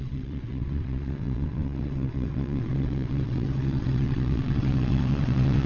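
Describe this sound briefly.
Kawasaki motorcycle with an aftermarket exhaust ridden slowly toward and past the camera, its engine running at a steady low speed and growing louder as it nears.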